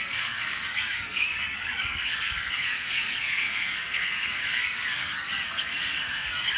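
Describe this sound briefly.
A large flock of gulls calling all at once as they take off and circle overhead.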